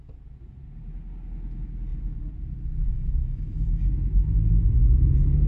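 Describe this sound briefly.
Car engine and road rumble heard from inside the cabin as the car pulls away in slow traffic.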